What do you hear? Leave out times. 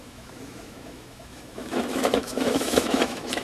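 Cockatiel nibbling a pretzel: irregular small crunches and clicks of beak on pretzel.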